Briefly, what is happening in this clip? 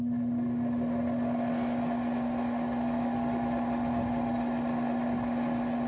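Sewing machine winding a bobbin, its motor running at a steady high speed with an even hum.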